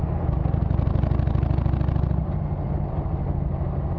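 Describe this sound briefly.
Harley-Davidson Sportster 883's air-cooled V-twin engine and exhaust running at road speed, heard from the rider's seat.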